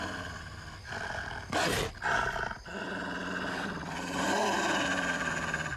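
Canine growling over a steady low hum, with a sharp hit about one and a half seconds in; it cuts off abruptly near the end.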